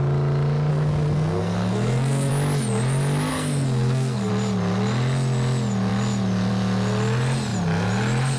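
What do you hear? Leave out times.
Turbocharged Fox Body Mustang engine held at high revs during a smoky burnout, its rear tyres spinning on the pavement. The revs waver steadily, with a high whistle rising over the engine now and then.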